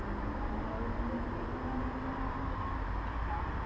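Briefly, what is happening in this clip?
Steady outdoor background noise with a low rumble, like distant traffic.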